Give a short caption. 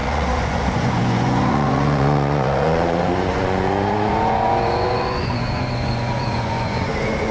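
Yamaha MT-09's three-cylinder engine under way.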